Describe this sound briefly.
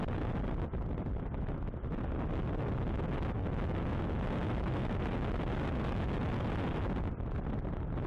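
A Smart Roadster driving at speed, heard as heavy wind buffeting on the microphone mixed with road and engine noise.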